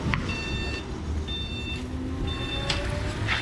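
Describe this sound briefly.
Lift Hero CPD30 80V lithium-ion electric forklift driving.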